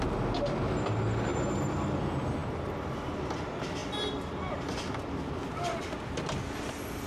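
Heavy goods lorry driving slowly in traffic, heard from inside the cab: a steady engine and road rumble with a few light clicks.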